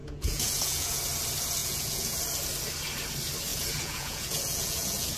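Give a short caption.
Kitchen tap running full into a stainless steel sink, washing coffee grounds toward the drain.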